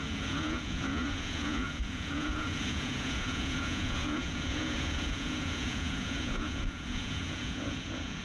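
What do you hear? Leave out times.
2016 Honda CRF250R's single-cylinder four-stroke engine heard onboard while riding a motocross track, revving up and down with the throttle.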